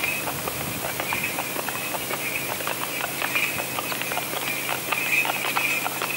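Horse's hooves clopping on an asphalt road at a walk, faint, with many quick irregular clicks.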